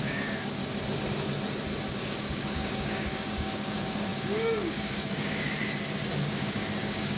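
Large CNC mill taking a heavy roughing cut on a frac block, with a steady rushing, hissing noise over a low machine hum.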